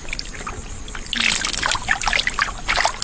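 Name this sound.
water splashing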